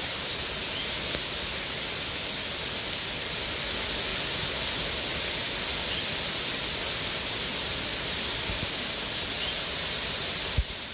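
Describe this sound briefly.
Steady rush of a flood-swollen waterfall in spate.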